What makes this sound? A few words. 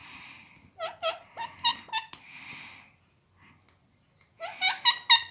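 parakeet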